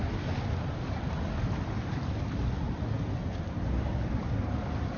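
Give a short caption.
Motorboat water taxis running past, their engines mixed with the churning of their wakes on the canal water. Wind buffets the microphone in a steady, even rush.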